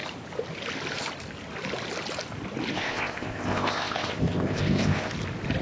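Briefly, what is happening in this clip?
Small waves lapping and washing against the shore or boat hulls in uneven swells.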